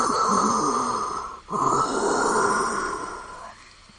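Two long, raspy, breath-like swells one after the other, each lasting about two seconds, the second fading away near the end: an eerie breathing sound for what the trapped character hears in the dark.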